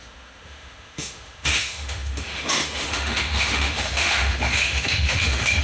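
A power tool running for about five seconds, a fast rattle over a low hum. It starts about one and a half seconds in and stops abruptly, consistent with driving a fastener during the sidecar mounting.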